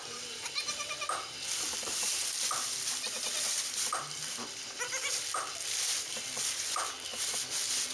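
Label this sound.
goat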